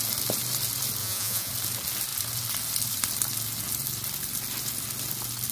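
A batter-coated fritter of small freshwater shrimp frying in hot oil in a pan: a steady sizzle and crackle with a few sharp pops. A faint steady low hum runs underneath.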